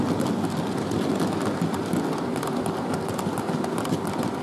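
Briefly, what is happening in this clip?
Model goods train hauled by a model SR USA-class 0-6-0T tank locomotive running past: a small electric motor hum and wheels rattling and clicking over the rail joints.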